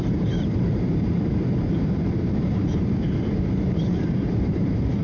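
Steady low roar inside the cabin of a Boeing 737 on final approach, a mix of engine and airflow noise heard at a window seat over the wing.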